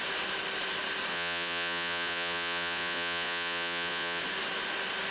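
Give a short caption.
Cordless drill running at a steady speed with a constant whine, boring a small safety-wire hole through a steel bolt under light pressure.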